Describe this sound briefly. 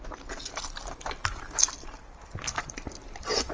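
Boiled dumplings being eaten: chewing, biting and wet mouth sounds, with many small clicks and smacks in a steady run.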